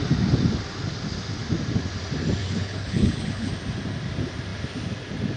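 TCDD MT 15400-series diesel multiple unit pulling away, its underfloor diesel engines running under load as the train accelerates. Irregular low gusts of wind buffet the microphone throughout.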